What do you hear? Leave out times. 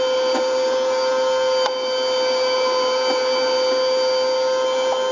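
Telehandler's engine running at steady raised revs with a steady high whine, carrying the load, with a few faint ticks.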